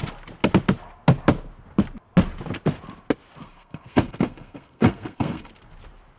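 Cardboard shipping boxes being set down and stacked on one another on a table: a quick, irregular run of dull thuds, two or three a second, with one sharper knock near the end.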